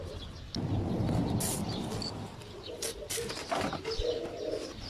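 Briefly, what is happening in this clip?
Doves cooing in the background.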